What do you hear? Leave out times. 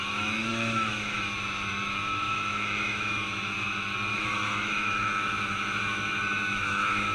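Snowmobile heard from on the machine.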